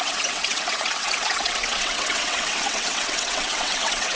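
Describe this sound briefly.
Sea water washing and trickling on a beach shore: a steady, even hiss with no distinct wave surges.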